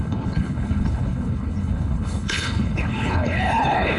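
Baseball bat hitting a pitched ball: a single sharp crack about two and a half seconds in. Voices call out right after it.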